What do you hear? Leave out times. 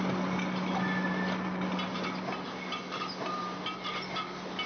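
Wine-bottling machine running, with a steady hum and a continuous clatter of glass bottles on the line.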